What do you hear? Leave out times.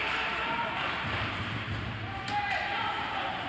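Youth ice hockey game sounds in an arena: voices shouting and calling out across the rink, with scattered sharp clacks and thuds of sticks, puck and boards.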